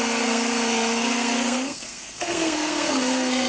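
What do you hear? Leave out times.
WAP K21 21-volt cordless drill-driver drilling into a concrete block: a steady motor whine with the bit grinding in the stone, dipping a little in pitch as it is pressed harder.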